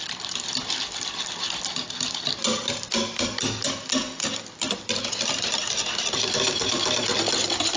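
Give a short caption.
Stainless steel balloon whisk beating pumpkin puree into eggs in a glass bowl.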